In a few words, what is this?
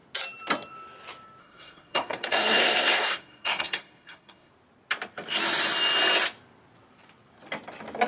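cordless screwdriver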